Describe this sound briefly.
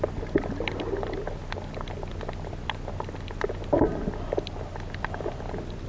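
Muffled underwater sound from a camera held below the surface: water sloshing and bubbling in a few short bursts, with scattered small clicks in between.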